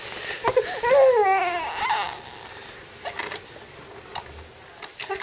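Infant fussing: a whiny cry that rises and falls, about a second in and lasting about a second and a half, then a few faint clicks.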